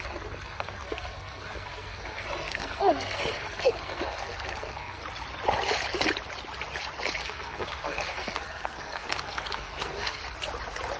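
Shallow, rocky creek running steadily over stones, with a few louder splashes of feet wading through the knee-deep water.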